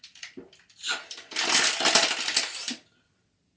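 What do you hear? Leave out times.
A person drinking from a thin plastic water bottle: scattered small clicks and crinkles of the plastic.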